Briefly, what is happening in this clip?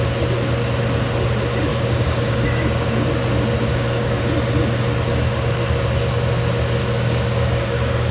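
FDM 3D printer running mid-print: a steady hum and hiss, with faint motor tones shifting in pitch as the print head moves.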